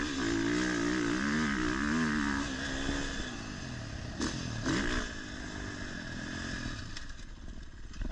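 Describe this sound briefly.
Motocross bike engine being ridden hard around a track: repeated bursts of throttle in which the pitch climbs.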